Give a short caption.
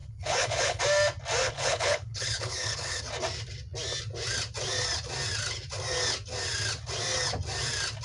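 Standard RC hobby servos in a model plane's fuselage, an Airtronics 94102 and a Tower Hobbies TS-53, whirring in quick, irregular bursts with short pauses as they are swung back and forth. Powered from a single-cell 3.7 V LiPo, they keep moving with no sign of weakness.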